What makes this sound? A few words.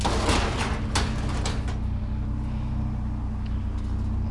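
metal cabinet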